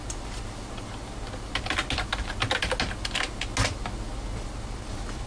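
Computer keyboard being typed on: a quick run of keystrokes lasting about two seconds, ending in one harder stroke of the Enter key.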